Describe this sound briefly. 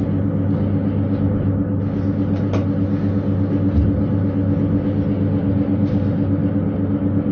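Steady low hum of an electric household appliance running, with a few short light clinks of plates and spoons as people eat.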